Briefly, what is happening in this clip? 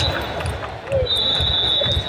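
Large-hall background at a wrestling match.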